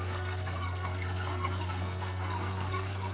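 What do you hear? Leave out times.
Small crawler bulldozer's diesel engine running steadily under load as it pushes rock and gravel fill, with the clatter and squeal of its steel tracks.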